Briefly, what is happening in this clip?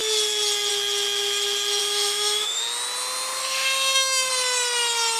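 EzzDoo cordless rotary tool whining at high speed as its diamond bit grinds chainsaw chain teeth. The pitch drops several times as the bit bears down on a tooth and climbs back each time it eases off.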